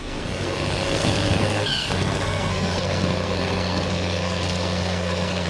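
A heavy engine running steadily at constant speed, with a short falling whine about one and a half seconds in.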